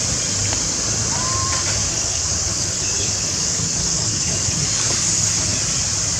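Steady high-pitched insect drone over a low rumble, with one short faint call about one and a half seconds in.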